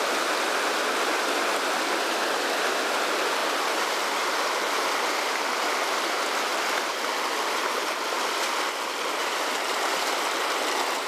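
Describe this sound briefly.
Fast, rocky mountain river rushing over boulders through pocket water.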